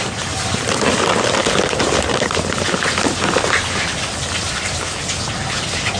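Plastic bag crinkling and rustling as cat food is handled in it, a dense scatter of small crackles and clicks, busiest in the first few seconds.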